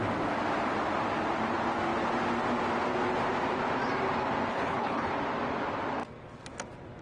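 Montreal Metro train and station noise: a loud, steady rush with a low hum. It cuts off suddenly about six seconds in, leaving a quieter background with a few short clicks.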